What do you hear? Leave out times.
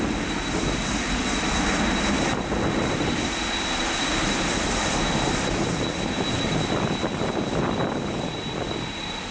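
Boeing 767-300ER's two GE CF6-80C2 turbofan engines at takeoff thrust: a loud, steady jet roar with a thin high whistle over it as the airliner rolls down the runway, lifts off and climbs away.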